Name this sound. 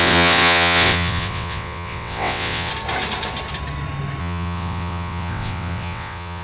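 sewing machine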